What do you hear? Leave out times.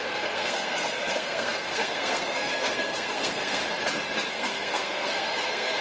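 Freight train of open gondola wagons rolling past at speed: a steady rumble of wheels on rail.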